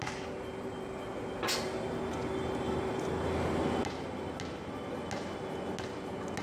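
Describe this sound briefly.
A basketball bouncing on a hard court: about nine sharp single bounces at uneven intervals, over a steady low hum and background noise.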